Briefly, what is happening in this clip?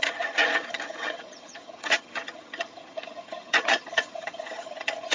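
Folding aluminium camp table being set up: the collapsible metal frame and slatted roll-up top click, clack and rattle in irregular bursts.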